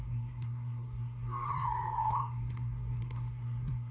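A few sharp computer mouse clicks over a steady low electrical hum, as the top rows of an on-screen list are selected; about halfway through, a short tone slides down in pitch and then jumps back up.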